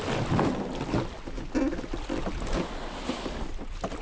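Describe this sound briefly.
Canoe paddling on a windy lake.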